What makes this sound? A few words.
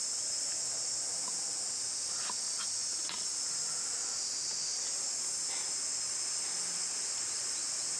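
insects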